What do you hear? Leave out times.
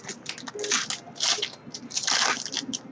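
Foil wrapper of a football trading-card pack crinkling and tearing as it is opened by hand: a run of irregular crackles.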